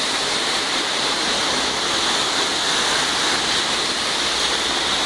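Heavy rain and running floodwater make a steady rushing hiss. A low rumble joins about one and a half seconds in as a car drives through the flooded street.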